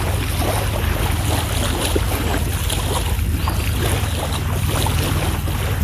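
Steady low rumble of wind buffeting the microphone, with a faint even hiss over it.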